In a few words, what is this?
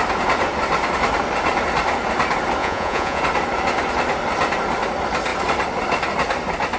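freight train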